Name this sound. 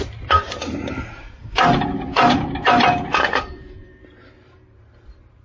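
metal clank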